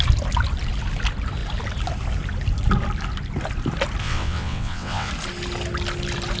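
Small splashes and trickling of shallow water against shoreline rocks as a hand grips and lifts a small striped bass, with a low steady rumble underneath. A faint steady hum comes in near the end.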